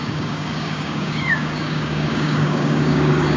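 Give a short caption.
Outdoor ambience.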